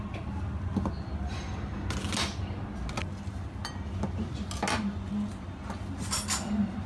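Kitchen knife slicing a red onion directly on a marble countertop: a handful of sharp clicks as the blade strikes the stone, the loudest about two and a half seconds in, over a faint steady hum.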